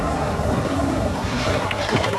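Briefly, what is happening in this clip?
Cable-tool drilling rig machinery running at a wooden derrick: a steady mechanical clatter with scattered clanks and knocks.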